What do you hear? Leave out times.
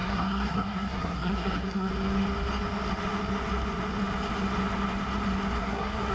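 2006 Yamaha YZF-R1's inline-four engine with its Yoshimura titanium exhaust, ridden at a steady cruise, with wind rushing past the bike.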